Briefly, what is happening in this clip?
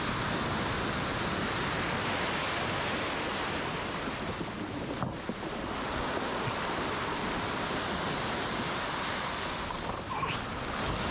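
Rough sea surf: waves breaking and washing in continuously, a loud steady rush of water.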